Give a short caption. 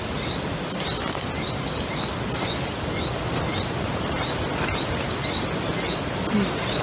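Outdoor ambience of small animals calling.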